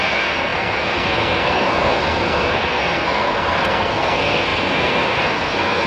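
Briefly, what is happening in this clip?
Twin-engine jet airliner's turbofan engines running as it taxis, a loud steady rushing.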